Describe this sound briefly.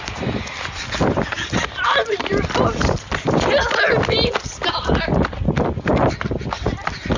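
Rumbling and knocking handling noise from a phone being carried while walking.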